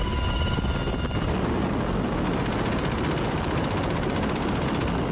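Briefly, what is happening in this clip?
UH-60 Black Hawk helicopter's rotor and turbine noise in flight, with the door-mounted M240 machine gun firing.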